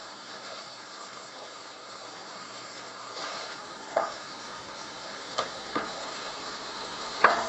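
Bottle gourd curry sizzling steadily in a pan while a spatula scoops it out, scraping and knocking against the pan a few times, with the loudest knocks near the end.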